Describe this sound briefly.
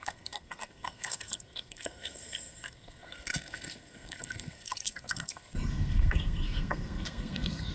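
Water splashing in loud bursts as a small fish is swung out on the line and thrashes at the surface.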